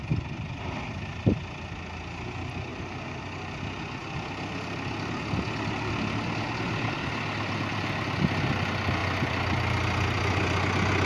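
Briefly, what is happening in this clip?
Diesel tractor engine running while its front dozer blade pushes soil.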